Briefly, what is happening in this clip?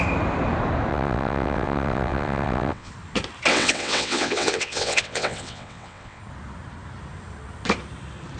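BMX bike tyres rolling on concrete with a loud, steady rolling noise and a few sharp clicks.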